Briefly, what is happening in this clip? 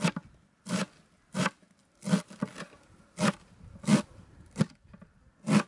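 A kitchen knife chopping fresh coriander leaves on a cutting board.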